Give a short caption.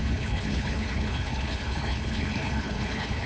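Union Pacific ballast hopper cars of a freight train rolling past close by: a steady, loud rolling noise of steel wheels on the rails.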